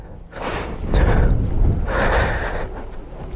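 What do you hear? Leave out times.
A person breathing heavily and close to the microphone, in long noisy breaths.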